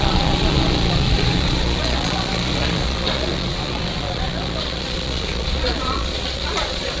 Juguang Rd., Jincheng Township - Traditional alley
Traditional alley, Traffic Sound
金門縣 (Kinmen), 福建省, Mainland - Taiwan Border, 3 November 2014